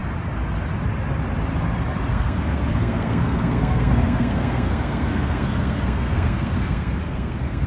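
Steady street traffic rumble, swelling about halfway through as a vehicle passes.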